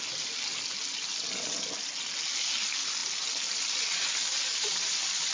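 Battered chicken frying in a pan of hot oil: a steady sizzle that grows a little louder from about halfway.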